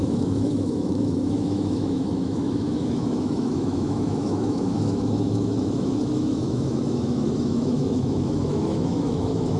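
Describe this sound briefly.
A pack of Modified race cars' engines running together at low speed, a loud, steady drone of many engines overlapping, with no sharp revving.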